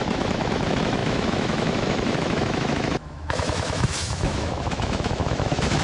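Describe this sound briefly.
Heavy automatic small-arms fire from rifles and machine guns, shots running together in long continuous strings.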